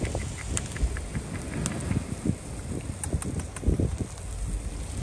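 Wind buffeting the microphone over the wash of sea surf breaking below, with a few faint short ticks scattered through.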